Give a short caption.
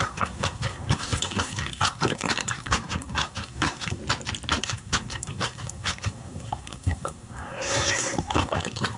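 A person chewing and biting seafood close to the microphone, with dense, quick wet mouth clicks and smacks, pausing briefly a few times.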